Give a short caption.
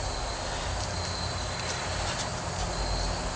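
Outdoor ambience: an insect chirping in a high, steadily repeating pulse, over a low rumble, with a few faint ticks.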